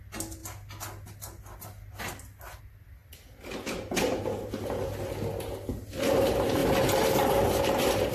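Scattered knocks and footsteps, then a rattling clatter of a sheet-metal rocker panel being picked up and handled, louder over the second half, with one sharp metallic knock near the end.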